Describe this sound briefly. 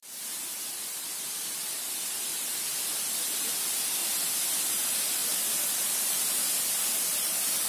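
Mountain waterfall rushing over boulders.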